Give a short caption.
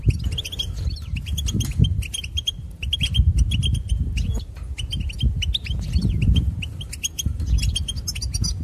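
European goldfinch singing.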